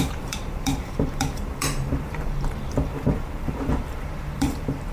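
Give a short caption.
Metal tongs clinking against a glass mixing bowl as pork chops are turned in a wet marinade, with soft squishing of the meat. Irregular scattered clicks.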